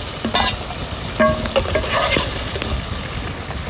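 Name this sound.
frying oil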